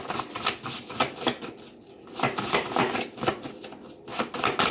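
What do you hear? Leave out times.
A deck of tarot cards being shuffled by hand: clusters of quick, uneven card flicks and slides.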